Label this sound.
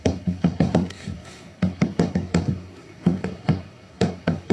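cat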